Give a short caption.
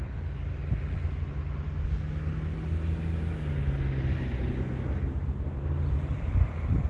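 Helicopter hover-taxiing across an airfield.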